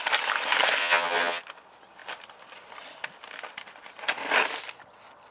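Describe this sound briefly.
A pit bull tearing open a gift-wrapped present.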